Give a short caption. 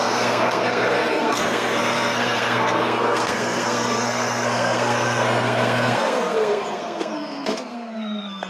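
A National 'Powerful & Compact' canister vacuum cleaner runs steadily as its floor head is pushed over carpet.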